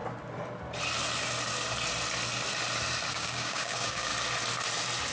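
Raw chicken thigh pieces going into hot oil in an enameled cast-iron Dutch oven, starting to sizzle suddenly about a second in and then sizzling steadily. There is a single sharp tap a little before the end.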